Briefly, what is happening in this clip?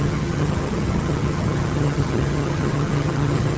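Steady cabin noise aboard a 2010 NABI 40-SFW transit bus under way: its Cummins ISL9 diesel engine running at a steady pace with tyre and road noise, heard from a seat toward the back of the bus.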